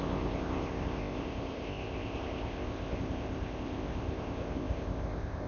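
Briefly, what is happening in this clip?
Tokaido Shinkansen bullet train passing at speed over a steel truss railway bridge.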